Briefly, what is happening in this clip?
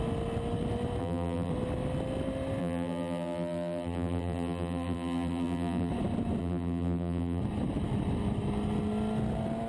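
Aprilia RSV4 sport bike's V4 engine at racing speed on track.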